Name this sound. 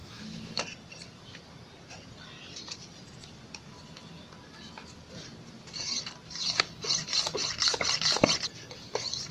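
hand air pump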